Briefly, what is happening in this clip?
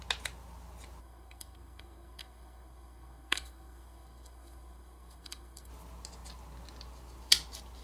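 Plastic case halves of a Ledger Nano X hardware wallet being pried apart with a thin metal blade and pry tool.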